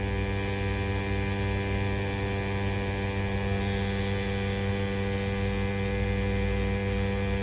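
CNC P6 rotary tattoo pen running at a 3.8 mm stroke while tattooing: a steady, even electric hum.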